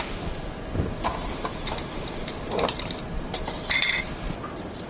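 Hands handling wiring: scattered light clicks and taps as wire connectors and a dark plastic wall panel are moved about, with a short squeak about four seconds in.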